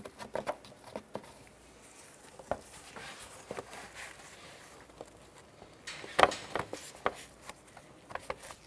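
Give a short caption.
A hard plastic engine cover and its oil fill cap being handled and fitted back on: scattered clicks, knocks and scraping.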